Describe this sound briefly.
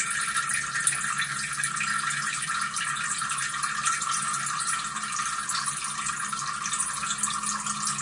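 A cat urinating into a toilet bowl.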